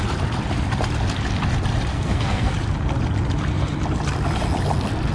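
Steady wind rumbling on the microphone, with light splashing from a hooked trout thrashing at the surface close to shore.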